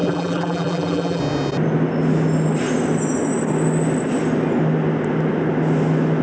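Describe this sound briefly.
Steady hum and rumble of a light rail car standing at an underground station platform.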